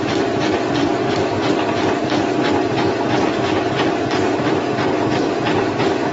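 Household electric sewing machine stitching slowly, its motor humming steadily under a regular ticking of the unthreaded needle punching through a sheet of paper, a few stitches a second.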